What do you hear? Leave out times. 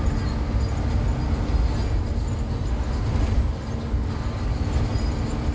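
Isuzu FRR33 bus on the move, heard from inside: a steady engine drone at constant speed over a heavy low road rumble, without revving.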